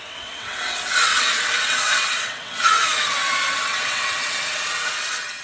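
Power saw cutting into a tree branch: a high whine that sags in pitch as the blade bites, breaks off for a moment about two and a half seconds in, then cuts again and winds down near the end.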